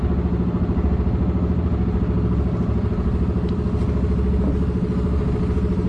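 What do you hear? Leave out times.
Outrigger fishing boat's engine running steadily while under way: a loud, even drone that holds one pace throughout.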